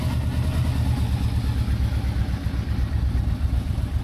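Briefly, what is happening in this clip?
Yamaha Royal Star Venture's V4 engine idling steadily through its stock exhaust mufflers, a low, even pulsing exhaust note.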